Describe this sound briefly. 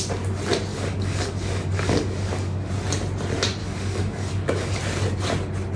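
Water dripping and splattering onto the floor from a soaked sweatshirt sleeve as it is squeezed by hand, with the squish of wet fabric.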